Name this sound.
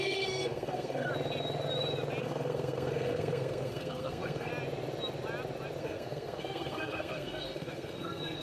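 motorcycle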